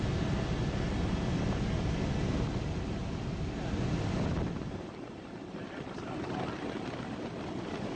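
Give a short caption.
Helicopter cabin noise in flight: the rotor and turbine running steadily, with a faint steady high whine over a deep rumble.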